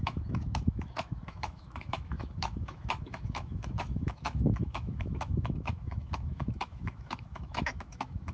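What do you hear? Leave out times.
Hooves of a palomino Andalusian drawing a single carriage, a steady, even clip-clop on asphalt over a low rumble.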